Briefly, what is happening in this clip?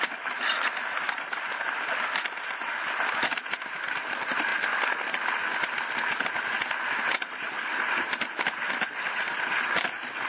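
Roundhouse Millie live steam model locomotive running: a steady hiss of steam with a continual crackling rattle of its wheels on the track.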